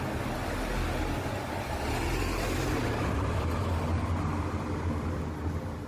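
Motor vehicle passing close by: a low engine hum and road noise that swell about two to three seconds in, then fade.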